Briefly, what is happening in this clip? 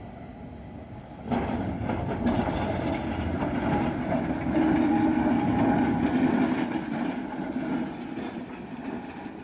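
Vintage electric tram running past on street rails through a junction and curve: a rumble with steel wheels clattering over rail joints and switches.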